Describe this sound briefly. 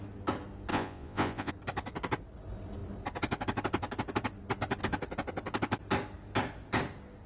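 Metal body-repair tool tapping the sheet metal of a car's front fender at the wheel-arch lip, knocking down a high spot.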